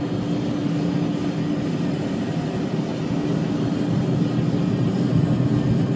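Automatic car wash machinery running outside the car, heard from inside the cabin: a steady, muffled rumble and hiss with a constant hum.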